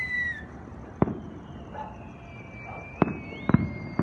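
Fireworks bursting: a sharp bang about a second in and a quick run of three or four bangs near the end. A long high whistle runs under them, falling slowly and then rising.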